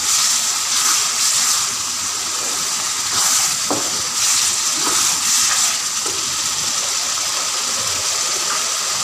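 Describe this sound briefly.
Minced mutton and green peas sizzling in oil in a non-stick pan, with short scrapes and taps of a spatula stirring them again and again. This is the bhuna stage, the mince being fried down well before water is added.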